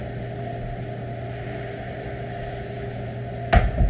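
A heavy kettlebell set down with a dull thud about three-quarters of the way through, over a steady low hum in the room.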